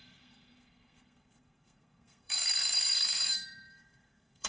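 Old-style desk telephone's bell ringing once for about a second, a bright, high ring. A single sharp click follows near the end.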